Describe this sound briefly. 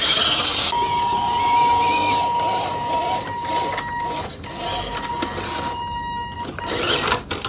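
1/16-scale RC crawler on a WPL chassis driving: the small electric motor and geared drivetrain whine with a ratcheting, grinding rattle, and the tyres scrub and bump over a wooden floor and rubber rings. It stops and starts several times.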